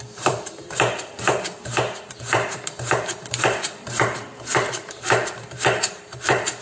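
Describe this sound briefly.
Knife slicing a young Chinese squash thinly on a wooden cutting board.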